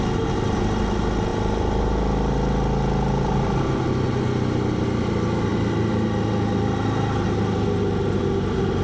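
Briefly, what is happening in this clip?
KTM 990 Adventure's V-twin engine under way on the road, its pitch rising and falling with the throttle.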